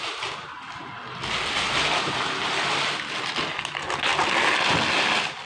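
Rustling of plastic packaging being handled close to the microphone, with a few light knocks about three and a half and four and a half seconds in.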